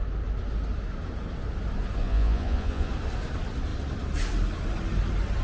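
Steady low rumble of city road traffic, with a short sharp hiss of air about four seconds in.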